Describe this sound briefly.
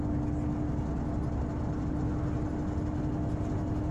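Rába D10 six-cylinder diesel of an Ikarus 256.50 bus running under way, heard from inside with road and cabin rumble. It keeps a steady droning note that climbs slowly as the bus gathers speed.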